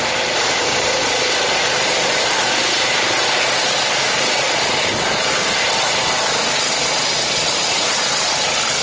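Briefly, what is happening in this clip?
Eurocopter EC135 P1 twin-turbine helicopter (Pratt & Whitney engines) hovering and setting down onto its landing pad: a loud, steady roar of rotor and turbines with thin high whining tones over it.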